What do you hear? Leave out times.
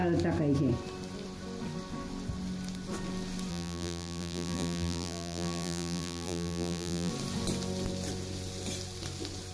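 Chopped onions sizzling in hot oil with mustard seeds and cumin in a kadhai, with a steel ladle stirring and scraping them around the pan.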